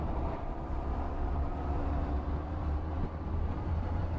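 Honda Hornet motorcycle engine running steadily while riding at low speed, over a constant low rumble.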